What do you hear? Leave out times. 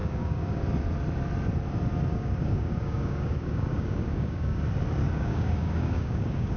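Yamaha Ténéré 700's 689 cc parallel-twin engine through an Akrapovič exhaust, running steadily while the bike is ridden, with the engine pitch rising and falling several times through the bends.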